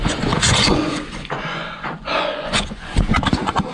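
Knocks, clicks and scrapes of a person climbing a wooden ladder with rope handrails, hands and body rubbing against the wooden rungs, rope and rock. A loud scraping burst comes just before a second in, and a sharp knock a little after three seconds.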